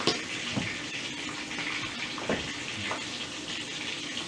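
Panko-breaded string cheese sticks frying in a skillet of oil: a steady sizzle with crackling. A few short clicks of tongs against the pan come through it.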